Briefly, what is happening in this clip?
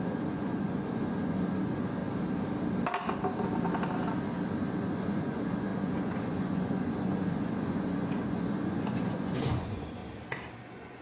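Steady hum of a rolled-ice-cream cold-plate machine's refrigeration running.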